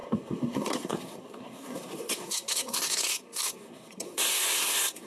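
Handheld paint sprayer spraying onto a ceiling. About one and a half seconds in come several short hissing bursts as the trigger is pulled and released, then a steady spray hiss for nearly a second near the end, after a few faint scratches.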